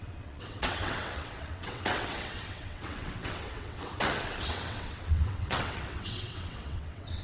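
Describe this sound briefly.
Squash rally.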